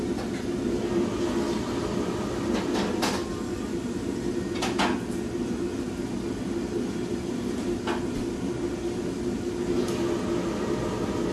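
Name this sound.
wok burner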